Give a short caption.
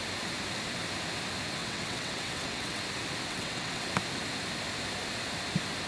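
Steady hiss of an open microphone with no one speaking.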